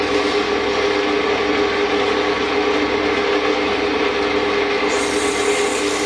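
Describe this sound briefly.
Wood lathe motor running with a steady hum while a small spinning piece of wood is sanded by hand with a strip of sandpaper.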